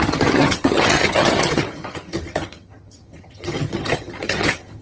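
Crackling and crinkling of a plastic snack bag of caramel-chocolate popcorn clusters being handled and rummaged through. It comes in two spells, the second starting a little past halfway.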